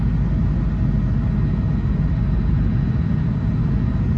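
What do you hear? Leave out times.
Helicopter in flight: a steady, loud engine and rotor rumble with a faint constant high whine.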